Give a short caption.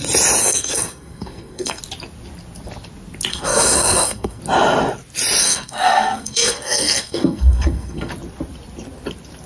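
A person eating instant black bean noodles close to the microphone.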